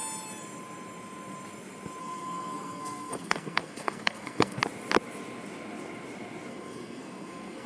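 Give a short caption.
Automated car wash machinery running behind glass.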